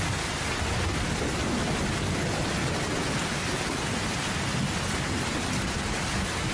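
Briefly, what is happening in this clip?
Heavy, steady rain with rolling thunder.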